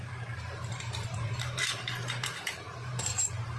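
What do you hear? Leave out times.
Metal padlocks and keys being handled: a series of sharp metallic clicks and jingles.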